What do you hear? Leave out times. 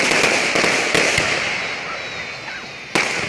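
Aerial fireworks going off in quick succession.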